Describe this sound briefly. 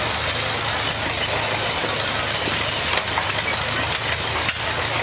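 A 1937 Farmall F-12 tractor engine running steadily, belt-driving a 1937 International square hay baler. The baler's mechanism clatters.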